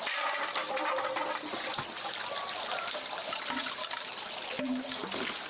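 Steady rushing of running water, with a couple of light knocks from hollow bamboo poles being handled, about two seconds in and again near the end.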